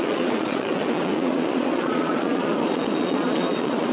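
Steady rushing noise of a wildfire burning through hillside eucalyptus and dry vegetation, constant in level, with no clear rhythm.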